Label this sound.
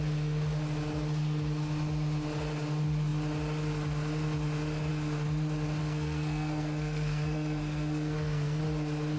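orbital sander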